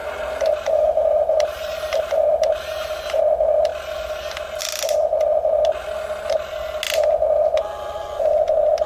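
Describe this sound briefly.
Huina 1350 RC excavator's electric gear motors whining in short on-off stretches as the boom, arm and bucket move, with a couple of sharp clicks.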